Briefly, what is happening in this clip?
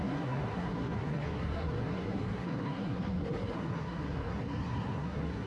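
Container freight train wagons rolling slowly along the rails: a steady rumble of wheels on track that slowly fades, with a steady high hum and a few faint clicks.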